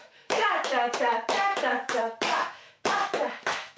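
Tap shoes striking a hard floor in a quick stamp, pick-up, step sequence: a run of sharp metal taps, about three a second, with a short break about three quarters of the way through.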